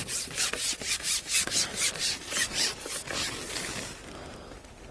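Quick, even rubbing or scraping strokes, several a second, that fade out about three and a half seconds in.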